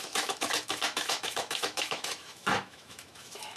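A deck of cards shuffled by hand: a quick run of card clicks and slaps, ending with a sharper snap about two and a half seconds in.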